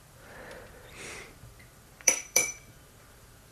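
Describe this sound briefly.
Mostly near silence.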